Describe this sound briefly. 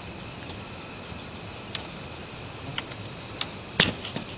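A steady high-pitched insect drone throughout, over sharp knocks and cracks of a machete splitting bamboo.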